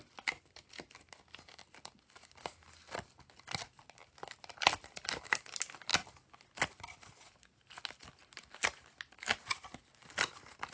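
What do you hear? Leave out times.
Thin clear plastic blister tray crinkling and crackling as soft modeling-clay blocks are pushed and pulled out of its cells.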